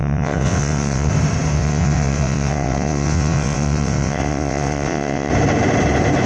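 Steady low rumble of a ship's diesel engine running, with a brighter hiss joining suddenly about half a second in.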